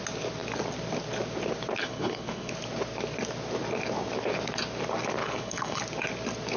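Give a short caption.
Biting into and chewing a waffle pastry crusted with coarse zarame sugar, the sugar crystals crunching in many small sharp crackles between softer chewing.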